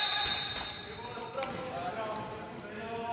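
A referee's whistle gives one sharp, steady high blast of under a second, just after the start, in an echoing sports hall. Voices and a couple of knocks on the wooden floor follow.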